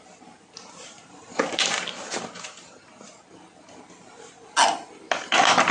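Hard plastic toys being handled: a short rustle about one and a half seconds in, then louder scraping and knocking near the end as a plastic baby doll is laid into a toy bathtub full of plastic balls.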